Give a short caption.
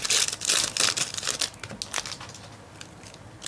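Foil wrappers of 2024 Panini Donruss Baseball hobby packs being torn open by hand, crackling and crinkling in three short bouts, one pack after another.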